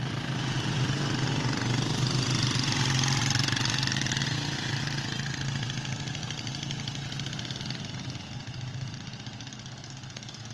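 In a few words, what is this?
motorcycle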